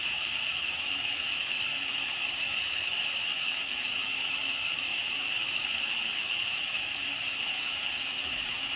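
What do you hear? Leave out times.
Small handheld gas blowtorch burning with a steady hiss while it heats a twisted copper wire splice until the solder melts and flows into the joint.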